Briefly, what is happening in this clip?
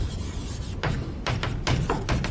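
Writing on a classroom board: a run of irregular sharp taps with faint scraping between them.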